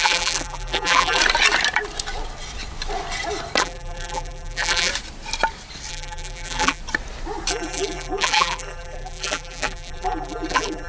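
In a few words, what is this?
knocks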